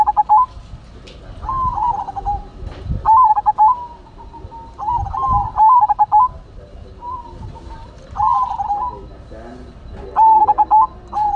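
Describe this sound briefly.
Silver zebra dove (perkutut) singing.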